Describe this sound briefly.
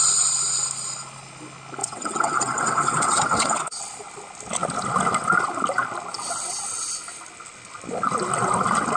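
Scuba diver breathing through a regulator underwater: a short hiss on each inhale.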